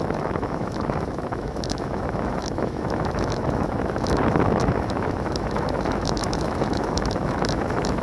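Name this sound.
wind noise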